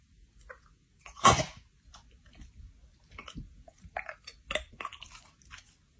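A chocolate Labrador licking and mouthing a cat's head: soft wet smacking and chewing sounds in short, irregular bursts, with one louder breathy burst about a second in.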